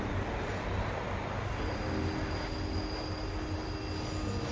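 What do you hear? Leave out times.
New York City subway train running on steel rails: a steady rumble with thin, drawn-out wheel squeals over it.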